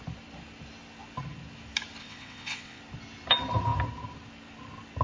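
Kitchen handling sounds on a stone countertop: a few light knocks, then a louder ringing clink about three and a half seconds in as a glass jar and a small stoneware bowl are picked up and the jar is opened, and another sharp knock near the end. A faint steady hum runs underneath.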